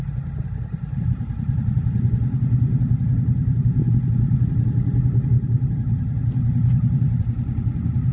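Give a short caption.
2002 Honda VFR800's V4 engine idling steadily just after a cold start.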